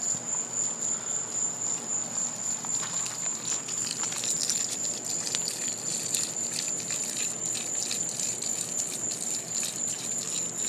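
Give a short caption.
Dog urinating a long, steady stream onto gravel: a continuous trickle and patter of liquid on stones, with a steady thin high-pitched tone behind it.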